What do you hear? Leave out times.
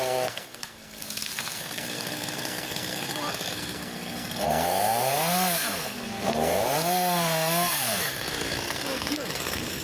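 Chainsaw cutting into tree trunks, its engine revving up and down under load in long pulls and falling back to idle between cuts.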